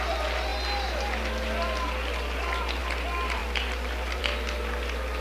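Scattered congregation voices praising aloud, faint and overlapping, over a steady low hum.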